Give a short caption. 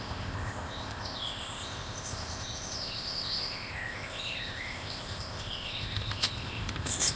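Small songbirds chirping and singing, many short high notes, over a low steady rumble.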